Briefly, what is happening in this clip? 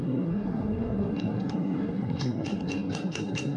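Hand hammer striking a steel drift into hot mild steel on an anvil to punch a square hole.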